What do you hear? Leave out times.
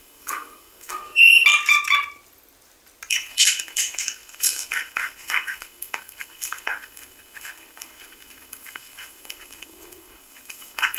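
Small pet parrots giving a few short, falling chirps.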